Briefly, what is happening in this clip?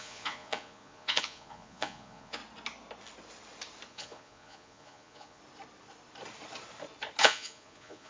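Irregular clicks, knocks and scraping from a screwdriver and hard plastic trim being worked loose around the steering column of a 2001 Citroën Xsara.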